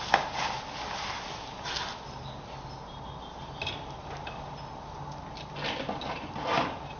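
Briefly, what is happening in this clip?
Scattered light clicks and rustles of hands working wires into a metal electrical switch box, over a faint steady hum.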